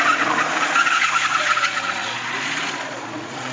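Car tyres squealing as a car drifts sideways around cones on asphalt, with its engine revving. The sound is loudest in the first two seconds and eases off after that.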